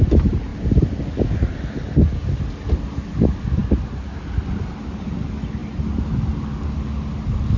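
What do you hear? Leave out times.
Wind buffeting the microphone.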